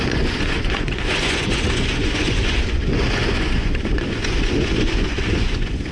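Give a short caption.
Wind buffeting an action camera's microphone during a ski run, with the hiss and scrape of skis on packed snow rising and falling with the turns.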